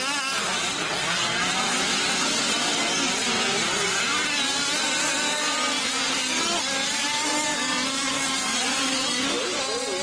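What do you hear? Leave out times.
Several 1/5-scale RC trucks' small two-stroke gas engines racing together, each revving up and falling off at its own pitch, overlapping in a constant buzzing drone.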